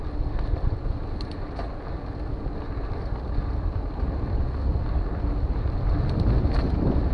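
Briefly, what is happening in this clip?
Wind buffeting the microphone of a camera on a mountain bike ridden at speed over dirt trails, with a steady low rumble from the tyres and terrain and scattered clicks and rattles from the bike.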